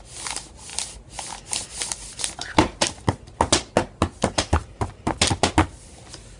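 Hands tapping and slapping out an attempted beat, a quick, uneven run of taps and thuds that gets louder in the middle and stops about five and a half seconds in.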